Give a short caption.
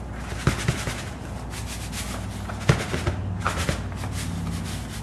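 Dry cornmeal mix pouring from a paper bag into a large mixing bowl.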